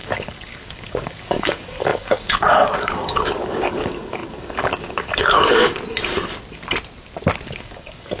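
Close-miked gulping and swallowing as a drink is taken from a can, with chewing and small wet mouth clicks between the sips.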